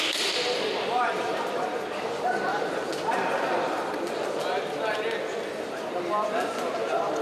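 Two sharp claps about a fifth of a second apart, echoing in a large hall.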